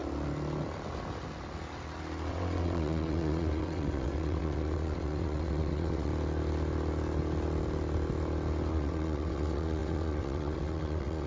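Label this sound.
ATV engine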